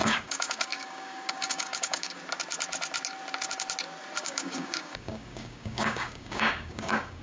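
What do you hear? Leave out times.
Kitchen knife chopping tomato on a wooden cutting board.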